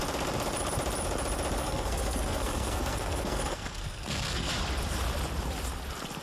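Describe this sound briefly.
Mountain bike running down a rough, muddy downhill trail, with wind buffeting the camera's microphone.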